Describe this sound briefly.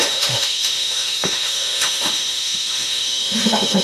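Night insects, crickets, chirring steadily in a high, even chorus.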